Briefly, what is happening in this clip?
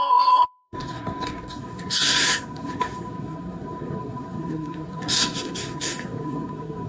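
A steady TV test-pattern beep.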